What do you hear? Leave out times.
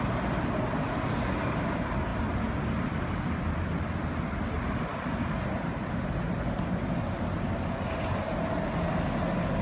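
Steady city road traffic: car engines and tyres passing, with a continuous low rumble.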